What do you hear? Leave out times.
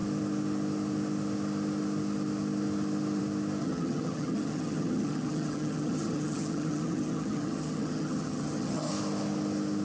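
Steady electrical hum with several fixed tones over a constant hiss, from the recording's background noise.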